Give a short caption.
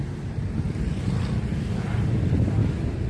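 Wind buffeting the microphone of a camera riding along on a moving bicycle: a steady low rumble.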